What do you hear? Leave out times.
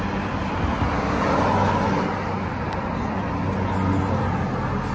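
Road traffic: several cars pass one after another, each swelling and fading, over a steady low hum.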